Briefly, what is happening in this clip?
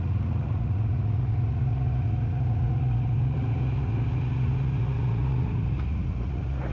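Moto Guzzi V7 850's air-cooled transverse V-twin running through Mistral short slip-on exhausts while riding, heard from the saddle: a loud, deep, steady exhaust note.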